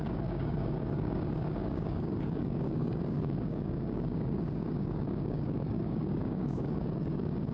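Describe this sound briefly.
Steady airliner cabin noise in cruise: the even, deep rush of the jet engines and airflow over the fuselage, heard from inside the cabin by the window.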